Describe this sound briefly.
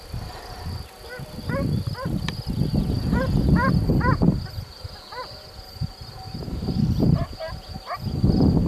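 Wind gusting on the microphone.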